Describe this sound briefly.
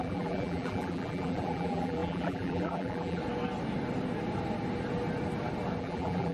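Cabin noise of a Boeing 777 taxiing in at low speed with its engines at idle: a steady hum carrying a constant whine.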